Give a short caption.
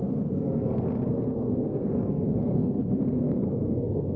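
A MiG-29's twin turbofan engines heard from the ground as the jet climbs away, a steady rumbling jet noise with wind buffeting the microphone.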